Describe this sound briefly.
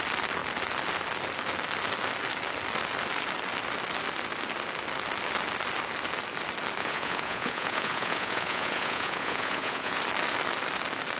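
Heavy rain falling steadily, a dense even hiss.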